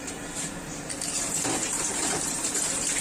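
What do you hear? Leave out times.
Stainless steel dishes being washed under a running tap at a steel sink. Water runs steadily while steel bowls and a strainer clatter and knock against each other and the sink.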